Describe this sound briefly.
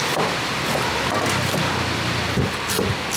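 Cleaver chopping lemongrass and turmeric on a wooden chopping board.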